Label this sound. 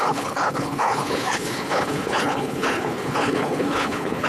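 dog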